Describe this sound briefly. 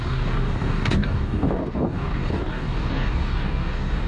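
Hyundai excavator's Cummins diesel engine idling steadily, with a few sharp clicks from the cab door latch and hinges as the door is opened.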